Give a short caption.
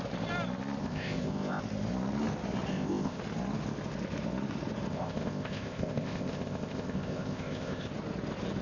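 Mitsubishi Lancer Evolution IX rally car's turbocharged four-cylinder engine idling steadily at low speed, with people talking in the background.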